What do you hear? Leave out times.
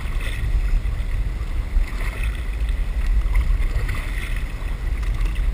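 Kayak paddle strokes in the water.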